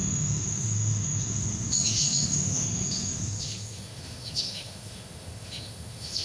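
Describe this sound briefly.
Night insect chorus.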